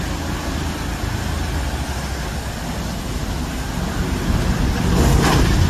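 Engine of an eight-wheeled amphibious vehicle running steadily as it drives across a gravel riverbed, heard at a distance as a low rumble. About five seconds in, a brief, louder rush of noise rises over it.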